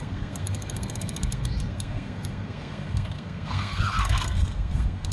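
Spinning fishing reel clicking rapidly, about ten even clicks a second for under two seconds, while a big Siamese carp is played on the rod. A brief rustle follows about four seconds in, over a low rumble.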